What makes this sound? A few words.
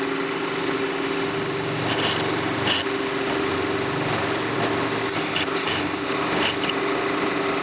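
wood lathe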